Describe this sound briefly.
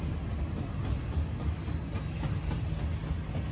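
Double-stack intermodal freight train of container well cars passing.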